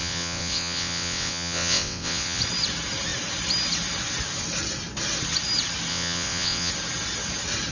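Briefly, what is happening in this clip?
DAHAN LF-G3015 laser tube cutting machine's cutting head hissing steadily as it cuts rings off a round metal tube.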